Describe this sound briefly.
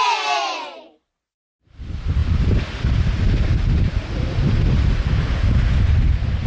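A crowd of voices cheering.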